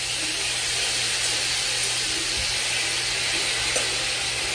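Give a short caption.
Seasoned steak strips sizzling as they are dropped into a hot frying pan, a steady hiss with a few light clicks.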